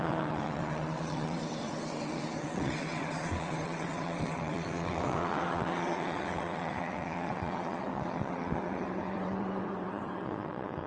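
Continuous wind and tyre rush from an e-bike riding along a road, with a steady low hum under it. Two motor vehicles pass in the opposite lane, one near the start and one about five and a half seconds in, each swelling and fading.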